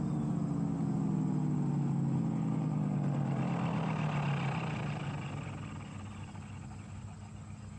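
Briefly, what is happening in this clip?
Federal Sign & Signal 4/5-port Thunderbolt 1000T siren winding down.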